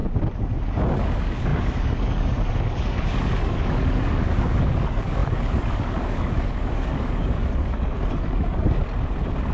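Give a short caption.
A van driving, with a loud, steady rumble of engine and road noise and wind buffeting the microphone.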